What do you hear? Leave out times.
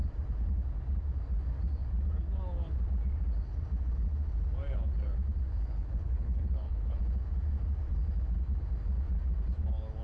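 Wind buffeting the microphone by a river: a loud, steady low rumble.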